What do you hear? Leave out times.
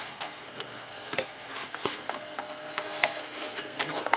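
Cardboard processor retail box being opened by hand: irregular rustling, scraping and tapping as the paperboard tab is pulled and the inner flaps are folded back.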